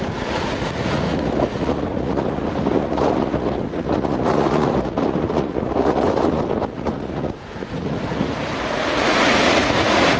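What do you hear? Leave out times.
Gusty wind blowing on the microphone over the sound of surf breaking on the beach, the noise rising and falling in uneven swells.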